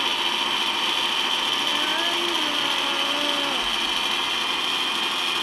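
Electric food processor motor running steadily with a high whir, grinding dried tarhana crumbles into powder in its chopper bowl.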